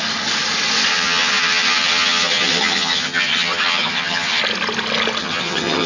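Water poured from a steel bowl in a steady stream into a wide metal kadai of simmering masala, splashing into the liquid as the cooking water for the rice is added. The pouring turns splashier and more uneven about two and a half seconds in.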